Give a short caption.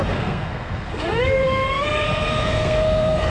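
Leopard 4082 2000kv brushless motor driving a Dominator RC boat hull, a whine over a rushing noise, its pitch rising and falling with the throttle.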